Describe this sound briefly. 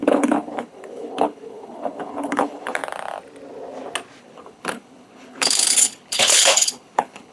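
Hollow plastic ping pong balls rolling along plastic toy car track and through K'Nex flip-flop track switches. A low rolling rumble runs under many sharp clicks and clacks as the balls hit the switch arms, the track and the wooden blocks.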